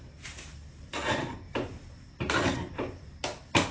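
Wooden spatula stirring thick khichdi in a stainless steel pressure cooker pot, scraping and rubbing against the metal in about six uneven strokes.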